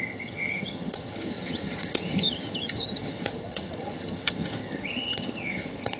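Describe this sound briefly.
Barbecue fire burning, crackling with sharp, irregular pops. Birds chirp and sing throughout.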